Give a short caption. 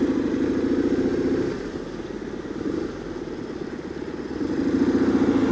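BMW R850R's boxer twin pulling away and accelerating in three surges of throttle with dips between them.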